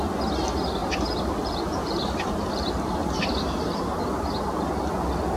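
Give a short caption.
Birds chirping.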